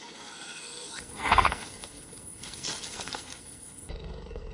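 Wild animal calls in short spliced clips, the loudest a brief rough roar about one and a half seconds in, followed by lower growling.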